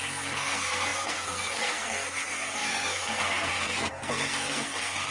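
Homemade wood lathe driven by a washing-machine motor, running steadily with a low hum while a hand-held steel tool scrapes the spinning wooden workpiece in a continuous hiss. There is a brief dropout about four seconds in.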